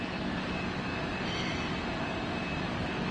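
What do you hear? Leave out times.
Steady low hiss and hum of room noise.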